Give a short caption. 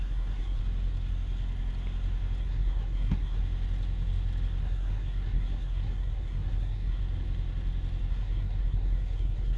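Cessna 172's piston engine and propeller running steadily at low power while taxiing, heard from inside the cabin as an even, low drone.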